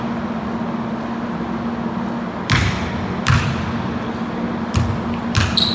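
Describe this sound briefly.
Basketball dribbled and bounced on a hardwood gym floor in irregular runs of sharp bounces that echo in the hall, with bursts of high-pitched sneaker squeaks as the players cut and drive. A steady low hum runs underneath.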